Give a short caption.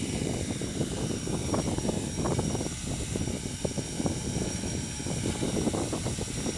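Radio-controlled Thunder Tiger Innovator MD-530 model helicopter running just above the ground, its rotor and motor whine wavering up and down in pitch.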